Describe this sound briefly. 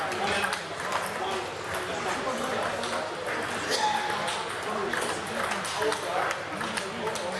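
Table tennis balls clicking off bats and tables in quick, irregular ticks from several games being played at once.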